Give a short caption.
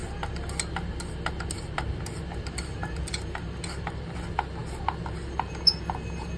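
Irregular light clicks and ticks of a screwdriver turning the mounting screws of an AMD stock CPU cooler on the motherboard.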